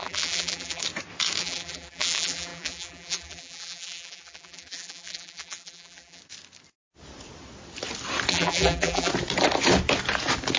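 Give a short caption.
Slime being pulled, pressed and kneaded by hand: a long run of crisp crackles, pops and tearing sounds.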